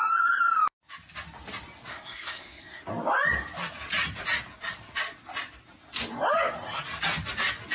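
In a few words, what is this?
dog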